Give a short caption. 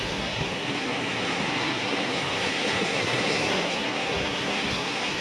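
Small knee-to-waist-high ocean surf breaking and washing up the beach in a steady rush, with gusts of wind buffeting the microphone now and then.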